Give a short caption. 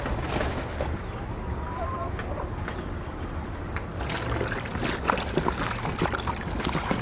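Running tap water splashing and trickling over vegetables being washed by hand in a basin, with small knocks and splashes from the handling.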